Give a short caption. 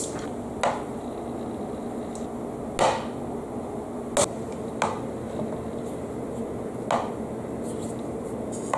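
Glass marbles set down one at a time onto a perforated board, each landing with a sharp click and a brief ring; about eight clicks at uneven intervals.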